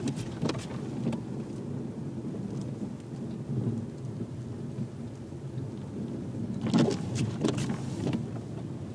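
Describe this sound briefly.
Volkswagen Jetta driving through snow.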